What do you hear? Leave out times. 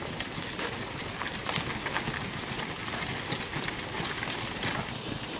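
Hooves of a group of feeder calves walking and shuffling on packed dirt: many irregular clops and knocks.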